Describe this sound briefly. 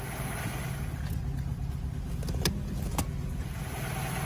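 A car door clicks open and shut.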